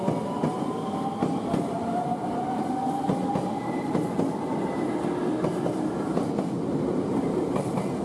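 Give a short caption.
Nankai electric train pulling out and accelerating past.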